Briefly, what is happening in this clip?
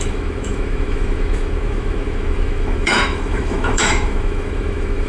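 Metal fork clinking and scraping against a ceramic plate as grilled eggplant is pressed flat in it, with a few sharp clinks.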